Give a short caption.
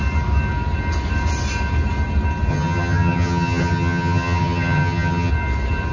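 Freight cars of a BNSF manifest train rolling steadily through a grade crossing, a heavy low rumble of wheels on rail, with the crossing bells ringing over it.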